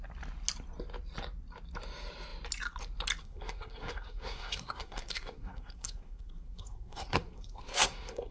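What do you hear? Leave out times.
Close-miked eating: green grapes and cured ham being bitten and chewed, with many irregular sharp crunches and wet clicks.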